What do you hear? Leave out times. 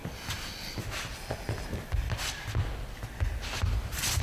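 Footsteps and shuffling of athletic shoes on a sports hall floor: an irregular run of quick steps and low thumps as two people step in and out against each other.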